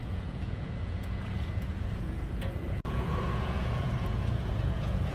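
Steady outdoor street rumble, low and continuous, with traffic noise in it. About three seconds in it drops out for an instant at an edit and comes back a little louder.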